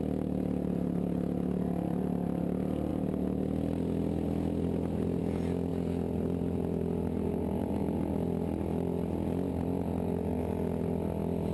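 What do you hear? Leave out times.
Yamaha Raptor quad's single-cylinder four-stroke engine running steadily under throttle, with wind noise on the microphone.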